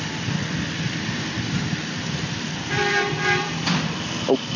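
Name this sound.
vehicle engine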